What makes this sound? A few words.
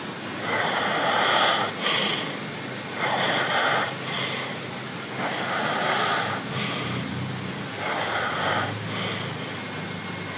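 snoring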